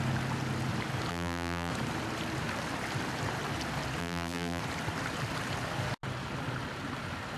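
Floodwater from a burst 16-inch water main flowing fast across a paved street, a steady rushing sound. It cuts out for an instant about five and a half seconds in.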